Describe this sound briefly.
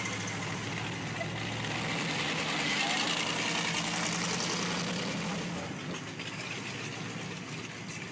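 A classic car's engine drives past.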